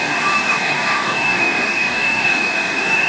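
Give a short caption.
Backup/motion alarms on construction boom lifts beeping.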